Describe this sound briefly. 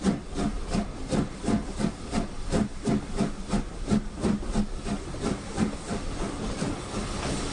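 S15 class 4-6-0 steam locomotive 506 working hard up a steep gradient.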